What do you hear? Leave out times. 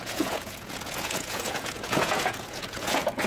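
Thin plastic bag crinkling and crackling as it is handled and pulled off a trimmer guard.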